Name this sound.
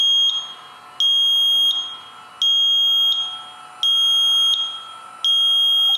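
alarm buzzer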